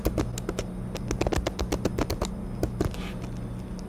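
Computer keyboard being typed on: a quick run of key clicks for the first two and a half seconds, then a few scattered keystrokes about three seconds in.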